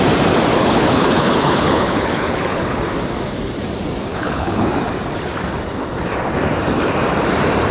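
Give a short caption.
Surf breaking and washing up a sandy beach, with wind rushing over the microphone.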